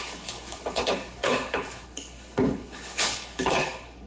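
About six short, irregular knocks and clatters: a metal spoon and a plastic ice-cream pint being handled and set down on a countertop.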